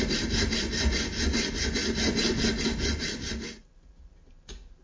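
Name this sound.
metal file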